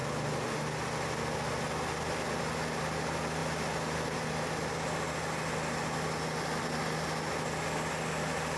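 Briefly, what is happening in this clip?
Light aircraft's engine and propeller droning steadily, heard from inside the cabin in level flight.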